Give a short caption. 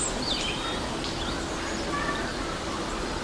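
Outdoor ambience: scattered bird chirps and calls over a steady background noise with a faint low hum.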